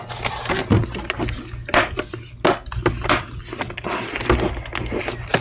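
Snap clips of an HP 17-cn laptop's bottom cover clicking into place as the cover is pressed down along its edge: a series of sharp, irregularly spaced clicks.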